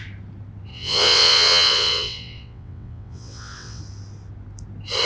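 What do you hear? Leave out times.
A woman's breathing.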